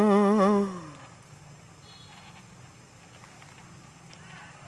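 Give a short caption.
An animal call.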